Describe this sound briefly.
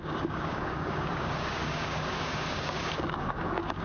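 A fishing boat's engine hums steadily under wind and water hiss.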